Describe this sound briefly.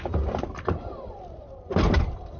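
Dometic power awning run out a little further on its electric motor: a short whine falling in pitch.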